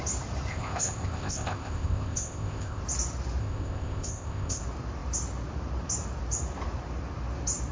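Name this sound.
bird wings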